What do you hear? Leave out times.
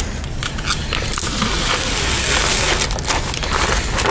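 Thin protective plastic film being peeled off an LED light pad, crinkling and rustling with small crackles.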